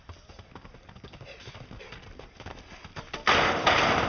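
A horse's hooves knocking and clip-clopping. About three and a half seconds in, a sudden loud rush of noise lasts under a second.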